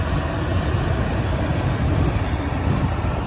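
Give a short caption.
Yanmar YH850 combine harvester running while it cuts and threshes ripe rice: a steady diesel engine and machinery drone.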